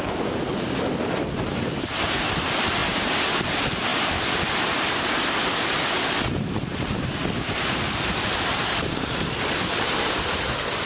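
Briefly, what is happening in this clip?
Steady rushing noise of hurricane wind gusting on the microphone, and of a stream in flood: muddy floodwater rushing hard over rocks.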